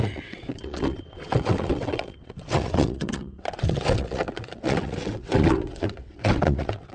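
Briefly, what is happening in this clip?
Clear plastic parts bins knocking and clattering against each other and the truck's service-body compartment as a broken one is worked back into place: an irregular run of thunks and rattles.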